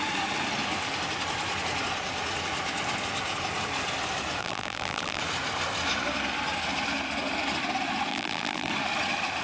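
Yamaha two-stroke tiller outboards running steadily at low speed, the propeller churning the water.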